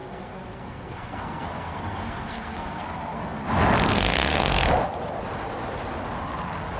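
Steady street traffic noise, with a sudden loud noise lasting just over a second about four seconds in.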